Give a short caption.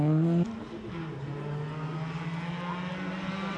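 Peugeot 206 rally car engine revving hard, its pitch climbing and dropping again and again through gear changes and lifts for corners, with tyres scrabbling on loose gravel.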